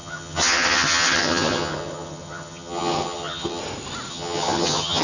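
Steel hog-trap drop door falling shut when triggered remotely, a sudden loud metal crash about half a second in that rings off over about a second. A steady high insect drone and short repeated bird chirps run behind it.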